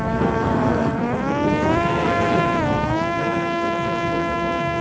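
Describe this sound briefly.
Parrot Disco fixed-wing drone's electric motor and rear pusher propeller whining in flight.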